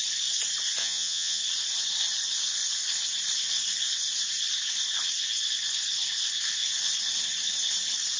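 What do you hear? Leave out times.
Steady high-pitched insect chorus droning without a break.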